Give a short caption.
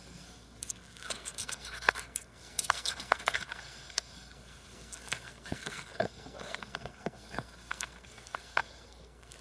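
Fork and knife cutting food in a disposable takeout clamshell container, making irregular scrapes, taps and clicks against the container.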